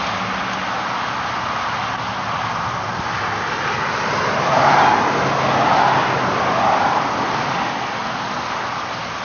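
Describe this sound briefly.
Road traffic: several vehicles pass one after another, each swelling and fading, over a steady low engine hum.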